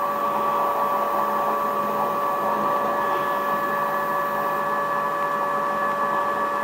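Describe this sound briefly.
Hot air rework gun blowing steadily on a circuit board to melt the solder of a micro USB port, an even hiss with a steady fan whine.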